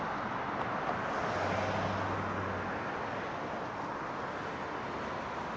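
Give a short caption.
Street traffic on a downtown road.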